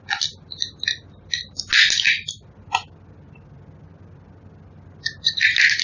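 Quick plastic clicks and ticks of a lip gloss tube being handled, its wand applicator worked in and out of the tube, in a busy cluster about two seconds in and another near the end.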